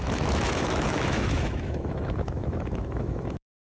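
Loud wind buffeting and rushing on the microphone aboard a small open fishing boat, strongest in the first second and a half, cutting off suddenly about three and a half seconds in.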